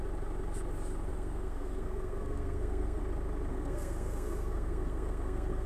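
Steady low mechanical hum with no changes.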